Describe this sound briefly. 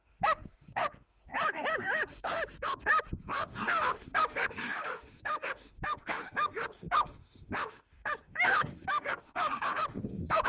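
Young cur coon dogs barking hard and continuously, baying at a raccoon.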